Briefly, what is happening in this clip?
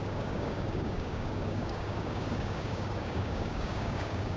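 Motorboat engines running over rough water, with a constant rush of water and wind.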